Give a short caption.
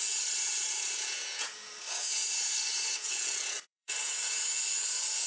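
Turning tool cutting the inside of a wooden bowl spinning on a wood lathe: a loud scraping rush of shavings peeling off, in repeated passes.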